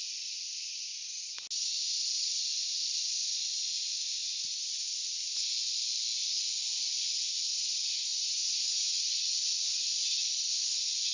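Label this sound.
insects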